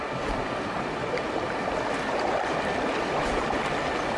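River water rushing past, a steady hiss of flowing water, with a few faint clicks about halfway through and near the end.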